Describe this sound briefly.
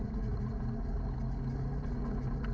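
Jr sprint car engine running at low, steady revs while the car rolls slowly around the track.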